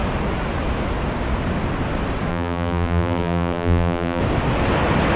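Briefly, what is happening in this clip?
Ocean surf on a sandy beach.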